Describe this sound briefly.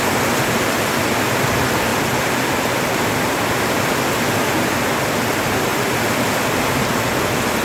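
Heavy rain falling steadily, a dense even hiss with no break.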